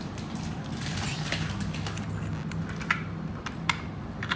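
Small plastic building bricks clicking as they are handled and pressed into place, with a few sharp clicks spaced apart in the second half.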